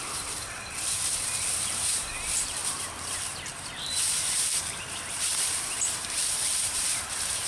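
Outdoor ambience with small bird chirps now and then over a soft rustling noise that comes and goes.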